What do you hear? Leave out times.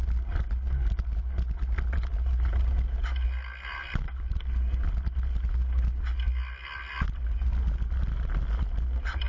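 Wind buffeting the microphone of a camera on a fast-descending mountain bike, mixed with the tyres and bike rattling over a dirt and gravel trail.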